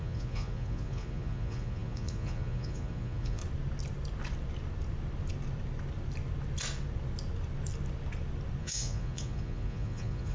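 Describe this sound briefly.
A person chewing and working the mouth: faint wet clicks of lips and tongue.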